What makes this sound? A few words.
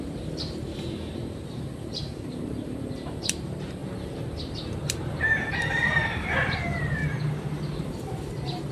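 rooster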